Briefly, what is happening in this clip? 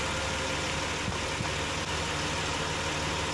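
Steady low rumble with a faint steady hum, overlaid with scattered knocks, clunks and rustles of gear being handled in and around a minivan as camping gear and firewood are unloaded. The background changes abruptly a few times.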